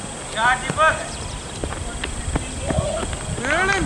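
Distant shouted calls from cricket players on the field: two short calls about half a second and a second in, then more shouting starting near the end. A single sharp knock about two seconds in.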